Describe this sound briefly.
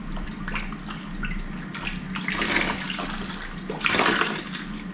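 Water running out through a valve fitted to the neck of an upturned plastic bottle: a steady trickle that gushes louder in several surges.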